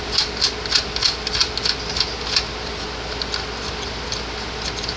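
A quick, irregular run of about nine light plastic clicks over the first two and a half seconds, as the red fence and green ground terminal knobs on an electric fence energizer are handled and turned.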